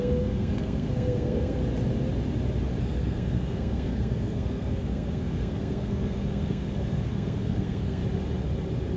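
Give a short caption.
Steady cabin rumble of an Embraer 190SR jet taxiing, its General Electric CF34 turbofan engines at idle, heard from inside the cabin beside the engine.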